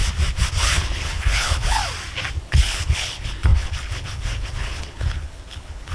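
Hands rubbing and smoothing a freshly glued patch onto the fabric of a screened shelter tent, pressing it down to make it stick: an irregular rustling swish of palms over fabric, with a couple of soft thumps a little past the middle.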